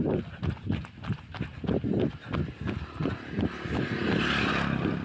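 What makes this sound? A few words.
footsteps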